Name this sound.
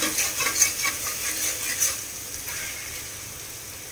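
frying food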